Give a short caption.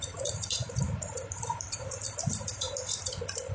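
Metal teaspoon stirring baking soda and water in a glass bowl: quiet, irregular clinks and scrapes of spoon against glass with a little sloshing.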